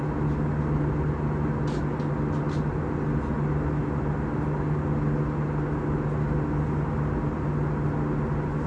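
Steady drone of a jet airliner's engines and airflow heard inside the passenger cabin, with a strong low hum. A few light clicks come about one and a half to two and a half seconds in.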